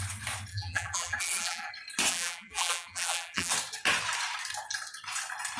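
Wet squelching and splashing as a hand presses and rubs ground safflower seed pulp against the mesh of a plastic sieve, the milk draining through. Repeated short swishes, about two a second.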